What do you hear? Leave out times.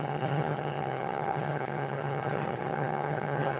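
Running sound inside the motor car of a JR East E233-7000 series electric commuter train at speed. The traction motors give a steady, even whine over the rumble of wheels on rail, with a few sharp knocks from wheels and track.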